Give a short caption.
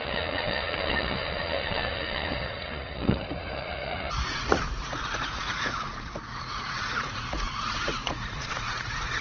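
Radio-controlled rock crawler driving over loose river stones: scattered clicks and knocks of tyres and rocks over a steady rushing noise.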